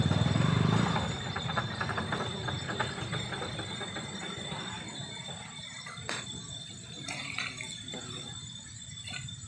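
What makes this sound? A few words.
motor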